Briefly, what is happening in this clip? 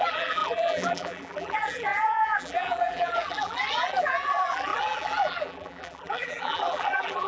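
People's voices talking and calling out, fairly high-pitched and with hardly a pause; the words are not made out.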